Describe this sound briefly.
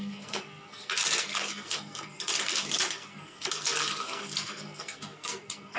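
Plastic packaging on a tub of milk powder rustling and crinkling as it is handled, in several bursts.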